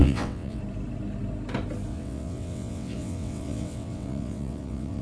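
Soldering iron melting solder onto the pins of a DB9 connector on a small circuit board: a thump about a third of half a second in, a click about one and a half seconds in, then a faint hiss of flux sizzling, over a low steady hum.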